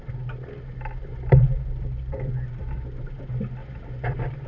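Fishing boat's engine running with a steady low hum, with a few scattered knocks and clicks on deck, the sharpest about a second in.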